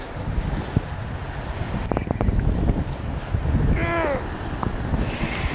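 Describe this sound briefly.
Gusty wind buffeting the microphone.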